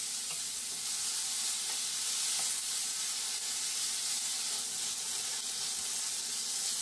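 Chopped bottle gourd sizzling steadily in a little oil in a nonstick kadhai on medium heat, with a wooden spatula stirring it round the pan and a few faint knocks.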